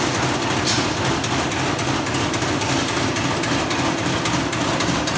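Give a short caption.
Pillow-shape charcoal briquetting machine running.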